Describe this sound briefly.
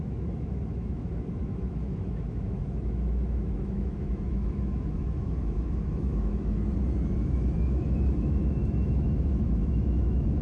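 Boeing 737-400's CFM56-3 jet engines heard from inside the cabin, spooling up.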